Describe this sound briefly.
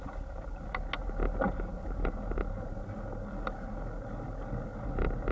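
Bicycle ride heard from a bike-mounted camera: steady rumble of the tyres on rough ground with wind on the microphone, and many small knocks and rattles as the bike and camera jolt over bumps.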